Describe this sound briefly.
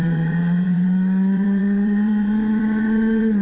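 IAME X30 125cc two-stroke kart engine at racing speed.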